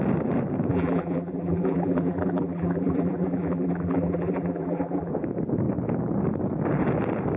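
Steady wind noise buffeting the microphone outdoors, an even rushing with no distinct events.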